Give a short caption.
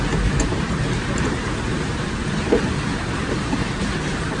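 Small screwdriver turning a screw in the plastic underside of a toy oven, with scraping and handling of the hard plastic case.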